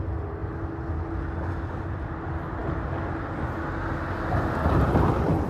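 Outdoor street noise with a steady low rumble of traffic, swelling as a vehicle passes about four and a half seconds in.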